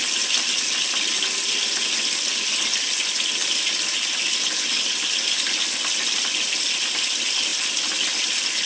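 Water from a pump-fed mini high banker sluice pouring down its riffled box and splashing into the tub below, a steady rushing like a running tap.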